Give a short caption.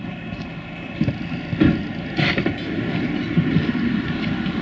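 Road traffic passing.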